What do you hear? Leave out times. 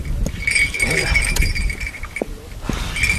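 A fishing reel being cranked in short bursts.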